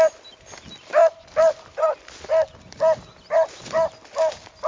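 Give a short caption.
A beagle baying while running a rabbit on scent.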